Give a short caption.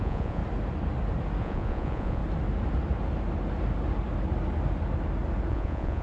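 Steady, loud low rumble with a rushing noise above it from the Trillium-class self-unloading lake freighter Baie St. Paul passing close by.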